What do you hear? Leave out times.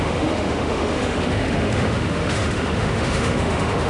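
Tractor's diesel engine running a mounted Vikas 325 mini combine harvester.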